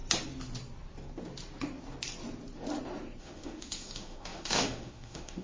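Clear plastic seal tape being peeled off the edges of a metal chocolate tin and handled: scattered crinkling and rustling, with a sharp click right at the start.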